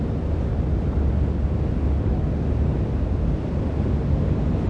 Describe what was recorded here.
tourist boats generating waves, sound of trains and sirens, the city, the country & me: august 5, 2011